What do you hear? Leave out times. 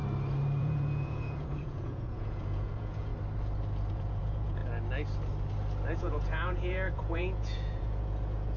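Heavy truck's diesel engine running, heard from inside the cab as the truck drives.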